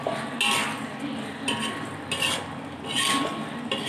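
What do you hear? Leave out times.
A metal spoon scraping and clinking against a wok while stirring thick sambal, in about eight irregular strokes.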